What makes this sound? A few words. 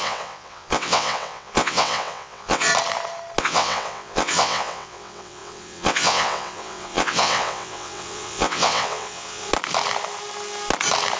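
pistol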